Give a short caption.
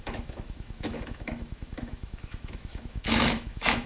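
Scattered clicks, clinks and knocks of tools and bolts as engine bolts are backed out with a cordless ratchet, with a few short louder bursts and brief motor whirs in between.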